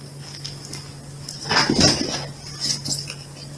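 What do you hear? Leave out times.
A cat playing with a crow feather held in a hand, batting and biting at it: scattered small clicks and soft rustles.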